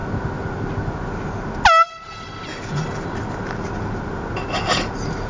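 A single short, very loud blast of an air horn about one and a half seconds in, its pitch bending up at the onset and cut off after a fraction of a second, fired as a prank during a golfer's swing.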